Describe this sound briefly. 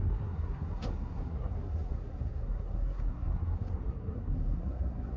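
Steady low rumble of road and engine noise inside a car as it drives and slows into a parking lot.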